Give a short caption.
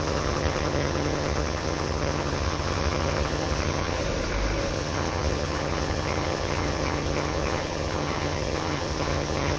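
Diesel engine idling steadily.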